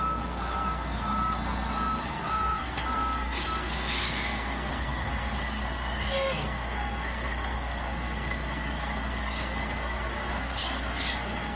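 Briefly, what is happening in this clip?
Heavy truck engine running steadily while its reversing beeper sounds in two spells.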